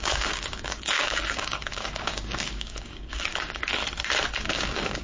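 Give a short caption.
Foil trading-card pack wrapper being torn open and crinkled by hand.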